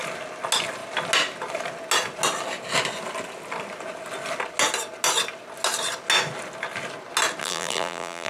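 Metal spoon stirring soaked pinto beans in a metal pressure cooker pot: irregular clinks, knocks and scrapes of the spoon against the pot as the beans shuffle.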